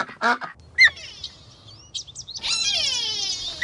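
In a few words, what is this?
puppy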